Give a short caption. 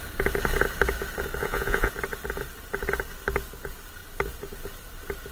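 Irregular clicking and rattling as the motorcycle jolts over a rutted dirt track, over a faint steady low drone from the Honda NC750X's parallel-twin engine.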